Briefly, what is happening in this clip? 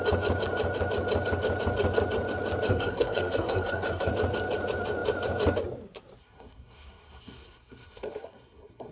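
Bernette sewing machine stitching steadily through a quilt at an even speed, with a fast needle rhythm under a steady whine.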